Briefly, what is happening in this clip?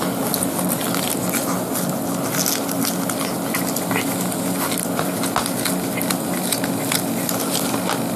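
A cat chewing and crunching through a whole raw day-old chick.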